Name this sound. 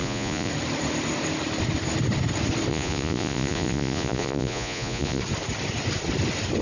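wind noise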